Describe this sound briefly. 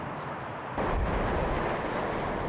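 A steady outdoor hiss.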